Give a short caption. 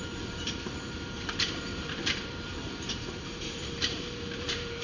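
Carton filling machine on a dairy packaging line running.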